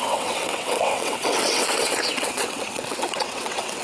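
Eating sounds as a mouthful of hot beef is taken and chewed, followed from about three seconds in by several light, sharp clicks of wooden chopsticks against a porcelain bowl.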